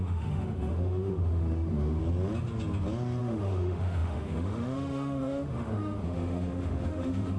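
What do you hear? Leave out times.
Several banger racing cars' engines running at once, their notes repeatedly rising and falling as the drivers rev, lift off and pass at different distances.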